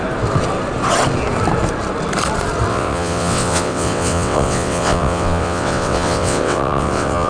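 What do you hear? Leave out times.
Foil-wrapped trading-card packs and a card box being handled on a table: a few sharp taps and crinkles, over the steady hum of a busy hall.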